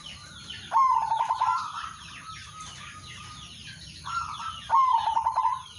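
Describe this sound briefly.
Male zebra dove cooing.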